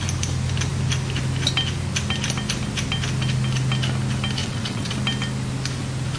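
Light metallic clicks and clinks of nuts being threaded and turned by hand on a bolt through the end of a steel three-piece adjustable rear camber arm, many small ticks scattered throughout. A steady low hum runs underneath.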